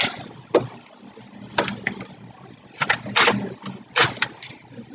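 Handling noise from a plastic toy Zombie Strike crossbow blaster: a handful of short, irregular clicks and knocks as its parts are worked while trying to load a foam dart. The loudest clicks come about three and a half and four seconds in.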